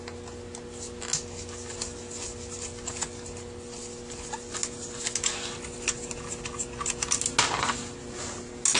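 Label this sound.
screwdriver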